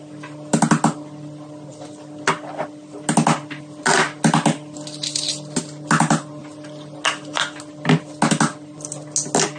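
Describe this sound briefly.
Plastic and silicone fidget toys being handled and set down on a tabletop board.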